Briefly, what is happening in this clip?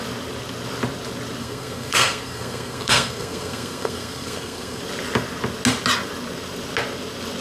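A metal spoon clinks and scrapes against a skillet as chorizo fries, making a few sharp, irregular clicks over a low, steady sizzle.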